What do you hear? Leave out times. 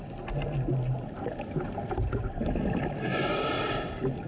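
Scuba diver's breathing through a regulator, heard underwater: three short hissing breaths, with a steady bubbling and crackling of water between them.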